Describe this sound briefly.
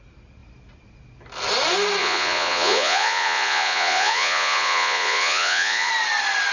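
Electric drivetrain of a Sur Ron Light Bee, meaning the motor and the freshly installed 420 X-ring primary drive chain, whining as the rear wheel spins off the ground.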